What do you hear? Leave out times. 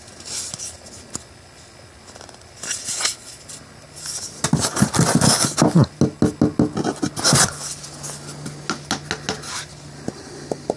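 Cardboard and foam TV packaging handled by hand: rustling, scraping and tearing.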